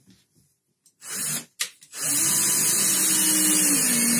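Cordless drill running against a wall panel: a short burst, then a steady run of about three seconds whose motor pitch drops slightly partway through as it takes load, then stops.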